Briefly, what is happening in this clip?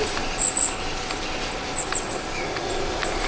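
A flint blade scraping horse's hoof fungus into fluffy tinder fibres.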